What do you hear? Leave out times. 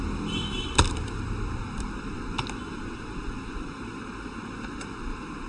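Computer keyboard keys pressed one at a time while a password is typed: about a dozen separate clicks at an uneven pace over a steady background hiss.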